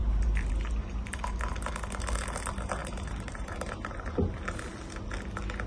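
Water poured in a thin stream from an electric kettle into a ceramic mug: a faint, crackly trickle and splash. There is one soft thump a little past halfway.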